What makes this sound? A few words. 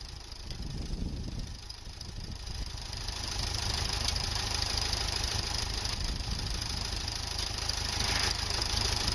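engine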